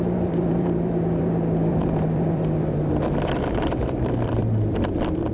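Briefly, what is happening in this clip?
Toyota Supra Turbo's twin-turbo inline-six revved through a Tanabe Medalion Concept G Blue stainless turbo-back exhaust.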